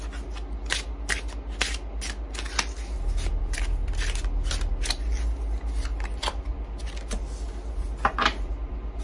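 A deck of tarot cards being shuffled by hand: a run of irregular soft card clicks and slides. A low hum runs underneath, growing louder about two and a half seconds in.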